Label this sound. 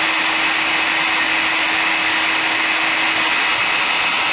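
router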